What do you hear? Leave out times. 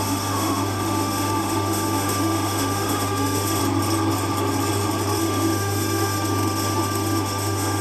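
Electric meat grinder running steadily, its motor giving a constant low hum, as the auger grinds macarons and forces the paste through the cutting plate.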